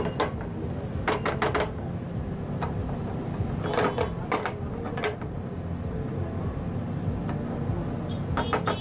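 Silicone spatula scraping and knocking against a small frying pan as fried rice is stirred and turned, in short bursts of clatter every couple of seconds, over a steady background hum.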